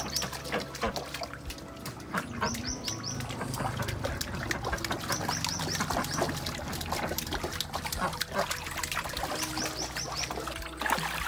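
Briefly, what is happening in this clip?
Hands rubbing and sloshing pig intestine in shallow stream water, with irregular splashes throughout. A small bird chirps in quick runs of three or four high notes, several times over.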